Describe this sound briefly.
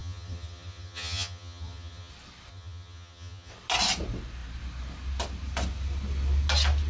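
Metal spoons scraping and clicking against a large metal tray as kashk ash is scooped up and eaten, in irregular, scattered strokes with pauses between.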